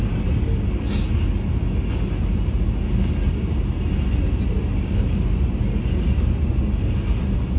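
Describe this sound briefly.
Covered grain hopper cars rolling past on the rails: a steady low rumble of wheels on track.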